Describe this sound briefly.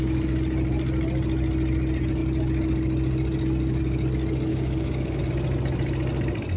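Fishing boat's engine running steadily under way, a low even hum.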